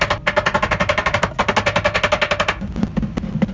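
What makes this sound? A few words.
wooden cabinet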